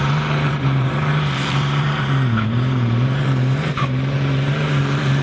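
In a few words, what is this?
tractor engine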